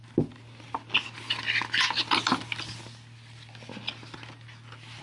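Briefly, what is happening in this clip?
Paper pages of a picture book being handled and turned.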